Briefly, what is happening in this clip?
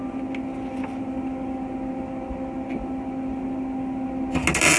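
Short bursts of MIG welding arc crackle, tack-welding the steel tube subframe connector.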